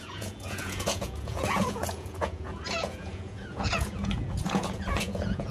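Grey francolins making short, scattered calls, with a few sharp clicks in between.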